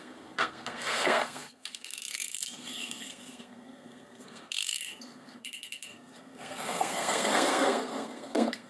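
Hands handling paper and a sheet of kraft board, with rustling and light scrapes on the desk. About five and a half seconds in, a yellow snap-off utility knife's blade is slid out with a quick run of clicks. Then comes a swell of paper rustling and a single sharp click near the end.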